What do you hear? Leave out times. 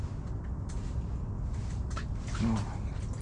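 Steady low rumble with a few light clicks and rattles from a fishing reel and tackle being handled.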